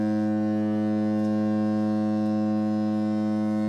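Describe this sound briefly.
The horn of the cruise ship Mein Schiff 4 sounding one long, deep blast held steady on a single note.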